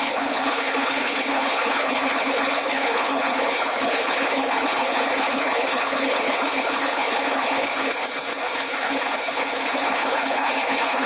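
Sieg SC4 metal lathe running steadily at low speed with its motor and gear hum, a hand reamer cutting a 9/32" bore in a spinning flywheel casting. A brief high rasp comes in about two-thirds of the way through.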